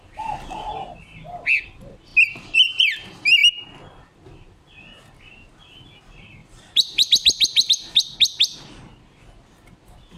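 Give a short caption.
Silver-eared mesia calling.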